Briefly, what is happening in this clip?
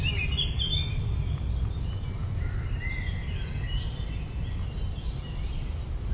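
Songbirds chirping and singing in many quick, rising notes, with a few short lulls, over a low steady rumble.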